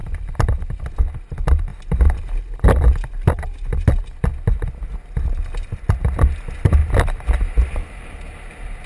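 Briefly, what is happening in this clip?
Downhill mountain bike clattering over a rocky dirt trail: rapid, irregular knocks and rattles as the tyres, chain and frame hit rocks, over a constant low rumble, heard from a helmet-mounted camera.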